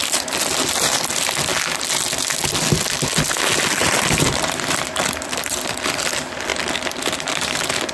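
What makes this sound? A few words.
slime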